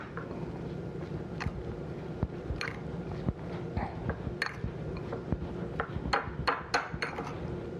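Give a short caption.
A spoon clinking and scraping against a bowl while stirring shredded potatoes that are soaking up water.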